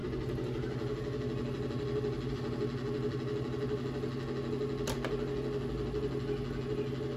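Steady low electrical hum, with two light clicks close together about five seconds in.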